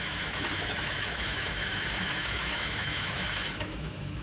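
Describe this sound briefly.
Wire loop trimming tool scraping terracotta clay on a large bowl turning on a potter's wheel.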